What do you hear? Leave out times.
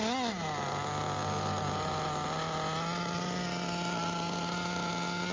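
Small two-stroke nitro glow engine of a HoBao Hyper Truggy SS RC truggy running on its first start.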